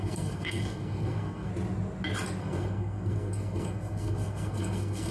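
Kitchen knife slicing boiled, softened lemons into rounds on a wooden cutting board, the blade tapping the board sharply three times, over a steady low hum.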